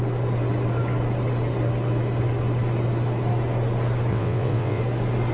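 A steady low hum under an even hiss, unchanging throughout, with no distinct event.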